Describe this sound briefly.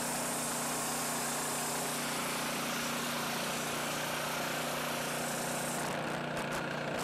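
Range Road RR5026 portable band sawmill running steadily, its engine holding an even pitch while the band blade cuts lengthwise through a log.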